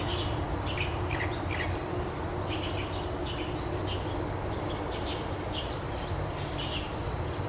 組合屋生態池, 埔里鎮桃米里 - Birds singing
Birds singing, Traffic Sound, Ecological pool
Zoom H2n MS+XY
Puli Township, 桃米巷16號, 13 August 2015